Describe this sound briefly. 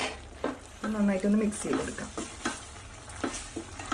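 Wooden spatula stirring chunky vegetables in a thick sambar masala in a stainless steel pot, scraping and tapping against the metal. Under it is the low sizzle of the simmering curry.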